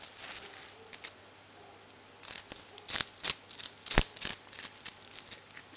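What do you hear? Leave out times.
Guinea pig biting and crunching fennel.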